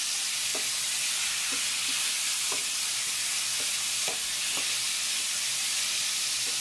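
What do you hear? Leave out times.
Raw chicken breast pieces frying in hot oil in a stainless steel pan.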